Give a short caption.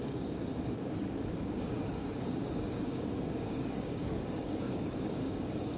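Steady jet airliner cabin noise on descent: turbofan engine and airflow heard from inside the cabin, even and unchanging, with a faint high whine.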